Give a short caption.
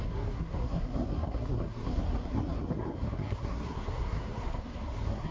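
Motorcycle riding uphill, its engine running steadily under heavy wind noise on the microphone.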